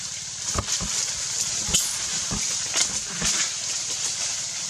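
Outdoor ambience among trees: a steady high hiss and a low rumble, with about six short knocks or rustles in the first three and a half seconds. No monkey calls stand out.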